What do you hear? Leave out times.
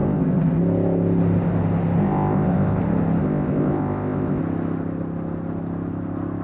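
A passing motor vehicle's engine hum.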